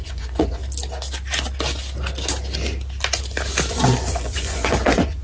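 An eyeshadow palette and its packaging being handled: a scattering of short clicks and rustles, with a couple of louder knocks about four and a half seconds in.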